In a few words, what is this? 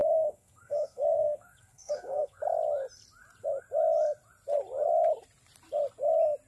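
dove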